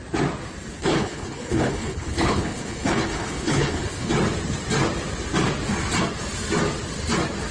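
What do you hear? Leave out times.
Steam locomotive 3801 starting to work.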